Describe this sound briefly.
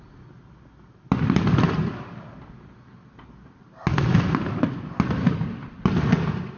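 Aerial firework shells bursting.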